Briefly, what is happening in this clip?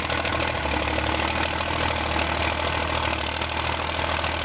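Cummins-powered diesel drag truck idling steadily just after starting.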